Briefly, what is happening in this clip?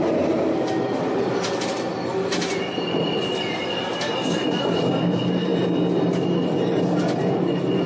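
Alstom Citadis 302 light rail tram heard from inside while it runs along the track, with a steady low rumble of wheels and running gear.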